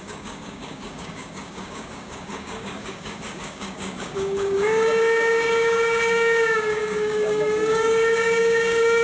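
Steam locomotive moving slowly, with steam hissing from its open cylinder drain cocks. About halfway through, its steam whistle sounds one long blast of about five seconds, its pitch dipping slightly in the middle before it cuts off.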